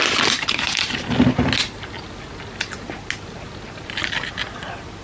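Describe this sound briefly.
Crinkling of a plastic snack wrapper being handled.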